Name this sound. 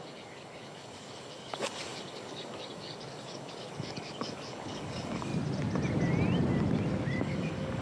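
golf shot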